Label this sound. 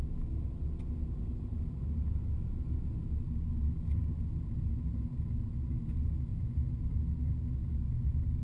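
car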